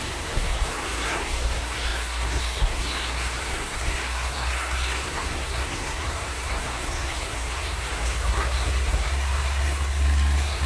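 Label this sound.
outdoor ambience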